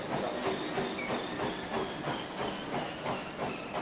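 Motorized treadmill belt running at high speed under a runner's rhythmic footfalls, a steady run of thuds at maximum running pace.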